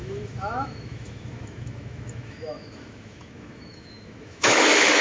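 A single handgun shot about four and a half seconds in, sudden and by far the loudest sound, with a long ringing tail.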